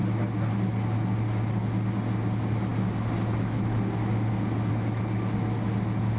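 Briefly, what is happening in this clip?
Steady low drone inside the cabin of a Boeing 777-300ER taxiing in after landing, its GE90-115B engines near idle. A strong, even hum with no change in level.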